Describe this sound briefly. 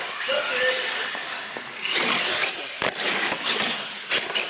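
Radio-controlled monster truck driving and jumping ramps on a concrete floor, with repeated sharp knocks from landings and wheel impacts. Indistinct voices of onlookers run underneath.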